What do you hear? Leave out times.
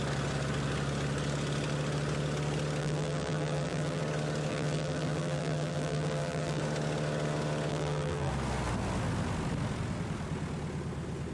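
Lisunov Li-2's Shvetsov ASh-62IR nine-cylinder radial engines running on the ground, propellers turning. The engine note is steady.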